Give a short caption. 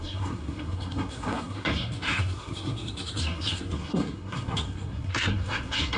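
Birds chirping in short, high, scattered calls over a low steady background rumble.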